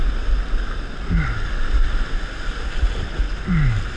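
Surf surging and washing around sea rocks, with wind rumbling on the microphone. Twice, about two seconds apart, a short low sound slides down in pitch.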